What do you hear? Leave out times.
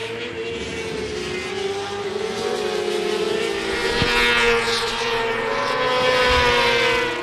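Racing motorcycle engines running at high revs as bikes pass on a circuit, the note rising and falling in pitch and swelling and fading with each pass.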